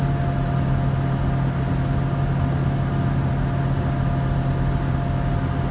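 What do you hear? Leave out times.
Car cabin noise while cruising steadily on a highway: engine hum and tyre roar on the road surface, heard from inside the car. The sound is even and unchanging.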